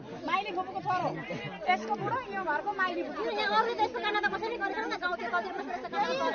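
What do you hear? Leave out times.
Several people talking at once, their voices overlapping in continuous chatter.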